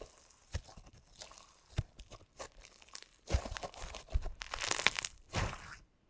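Clear blue floam slime, packed with small foam beads, being squeezed, stretched and folded by hand: irregular crunches and crackles, busiest from about halfway through.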